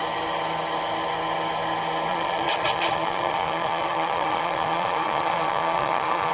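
Diesel locomotive engine sound from the Tsunami 2 decoder and small speaker in an HO-scale Atlas SD35, running steadily and growing slightly louder as the model accelerates. Three faint ticks come about two and a half seconds in.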